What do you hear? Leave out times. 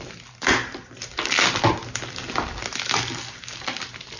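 Blocks of plain gym chalk crushed and crumbled by hand: irregular crunchy, gritty crumbling, with a few sharp snaps as pieces break.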